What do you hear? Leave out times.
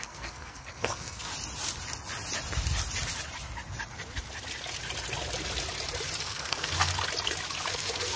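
Staffordshire bull terriers panting and rustling through hay and long grass, with many small crackles over a steady hiss.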